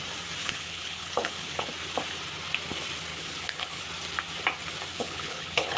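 Sliced onions sizzling as they fry in hot oil and ghee in a wok, stirred with a spatula: a steady hiss with scattered pops and clicks of the spatula against the pan. The onions are being fried toward golden brown.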